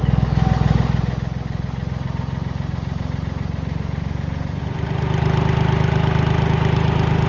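Canal working boat's diesel engine running steadily at low speed. It gets a little louder about five seconds in.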